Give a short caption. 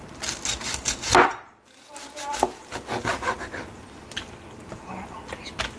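A knife cutting through the crisp, blistered skin of oven-roasted pork belly on a cutting board.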